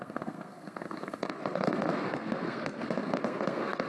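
Fireworks going off: faint crackling, then from about a second and a half in a dense, rapid run of sharp bangs and crackles.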